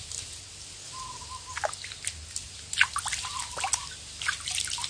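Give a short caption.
Birds calling.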